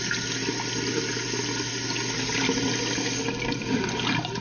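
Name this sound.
faucet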